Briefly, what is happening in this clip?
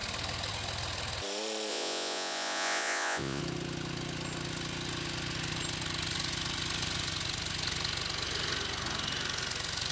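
A farm tractor's diesel engine running steadily while it pulls a tillage implement.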